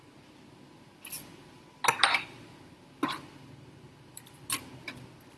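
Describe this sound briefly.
About a dozen light, irregular clicks and taps of a spoon against bowl and plate as tomato paste is dolloped onto pan-fried zucchini bites.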